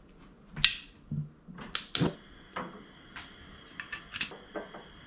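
A gas cooktop burner is turned on and lit under a stainless steel frying pan with a few sharp clicks and knocks. From about two seconds in, the gas flame burns with a steady hiss, and a few lighter taps and clicks follow.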